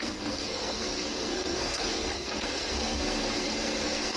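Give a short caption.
Brother HL-L2321D laser printer printing two-sided: a steady mechanical whir of the paper feed with several sharp clicks.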